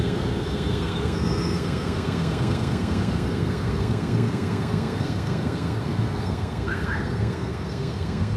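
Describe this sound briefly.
Busy city street traffic: a continuous wash of engines and tyres from passing cars and buses, with a steady engine hum through most of it.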